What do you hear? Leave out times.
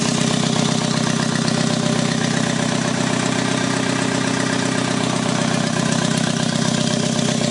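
Volkswagen ALH 1.9 L TDI four-cylinder turbodiesel idling steadily with no exhaust pipe fitted to the turbo, on its first test run after a rebuild onto a new short block.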